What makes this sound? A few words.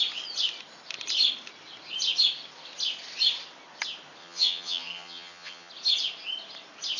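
sparrow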